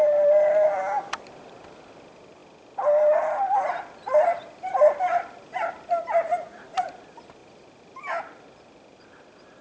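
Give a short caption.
A pack of hare hounds baying as they work a hare's trail.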